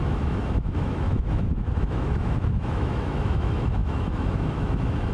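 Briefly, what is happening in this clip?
Freight cars rolling past on the rails: a steady low rumble and rattle, with wind buffeting the microphone. The rumble stays just as loud after the last car has gone by.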